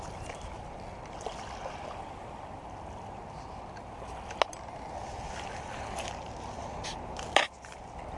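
Steady rushing noise of wind and shallow water at the shoreline, with a few sharp clicks and a louder knock near the end from handling the spinning rod and reel.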